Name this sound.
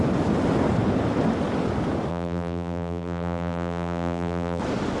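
ocean waves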